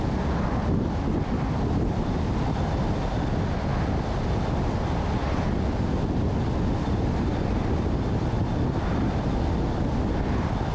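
Steady wind rush on the microphone over road and tyre noise from a car cruising along a highway.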